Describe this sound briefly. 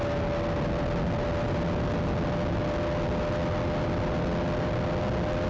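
Bajaj Pulsar RS200's single-cylinder engine held at high revs, flat out near its top speed.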